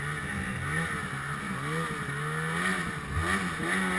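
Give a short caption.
Ski-Doo Summit XP 800 two-stroke snowmobile engine revving up and down as the throttle is worked through deep snow.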